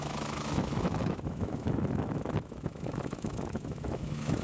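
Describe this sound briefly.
BK 117 twin-turbine rescue helicopter descending and touching down, its turbines and rotor running steadily.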